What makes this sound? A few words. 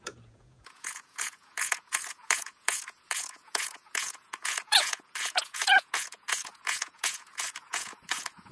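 ratchet wrench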